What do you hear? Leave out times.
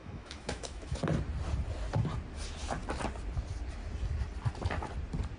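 Paper notebook being handled on a tabletop: pages rustling as they are opened and turned, with irregular soft knocks as the notebook and pen are moved.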